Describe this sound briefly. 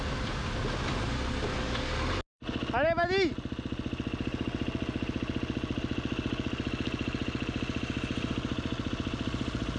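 BMW R1250 GS Adventure's boxer-twin engine running under way, heard close from on board with a strong low rumble.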